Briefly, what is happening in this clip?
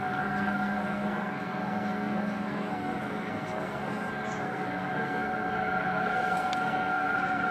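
Kasprowy Wierch aerial cable car running.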